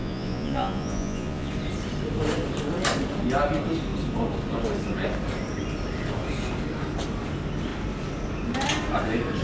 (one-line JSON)
{"title": "Spielfeld, Strass, Steiermark - station, waiting for departure", "date": "2012-06-03 14:45:00", "description": "quiet country side station on a sunday afternoon. everybody is waiting for the train to Graz.\n(SD702 AT BP4025)", "latitude": "46.71", "longitude": "15.63", "altitude": "260", "timezone": "Europe/Vienna"}